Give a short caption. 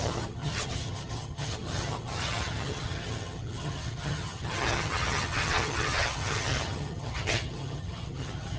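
Paper towel rubbing back and forth over the oiled surface of a cast iron skillet in steady scratchy strokes, wiping away the excess seasoning oil.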